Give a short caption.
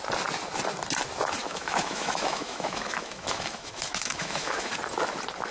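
Hiking footsteps crunching on a rocky dirt trail, with irregular sharp taps of trekking-pole tips on stones.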